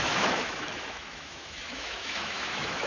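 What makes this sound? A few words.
ocean waves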